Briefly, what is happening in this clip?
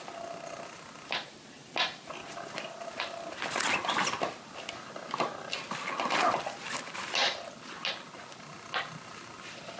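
Cat's Meow electric cat toy being played with.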